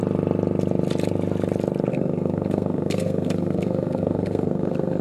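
Small boat's engine running steadily at low speed, an even pulsing drone, with a few faint clicks over it.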